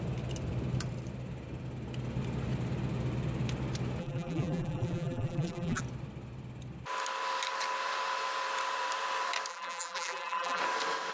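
Scattered sharp metallic clicks and clinks of locking hose-clamp pliers and fittings being handled on coolant hoses, over a steady low hum. A little over halfway the hum cuts off suddenly and a steady high-pitched tone takes its place.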